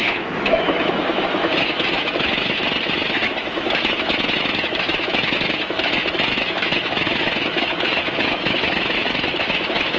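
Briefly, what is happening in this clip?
Typewriter being typed on fast: a continuous dense clatter of keystrokes and typebars striking the paper.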